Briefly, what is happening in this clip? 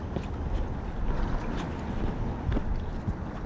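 Steady low rush of flowing river water, with a few small clicks and knocks scattered through it, while a hooked smallmouth bass is fought in the current.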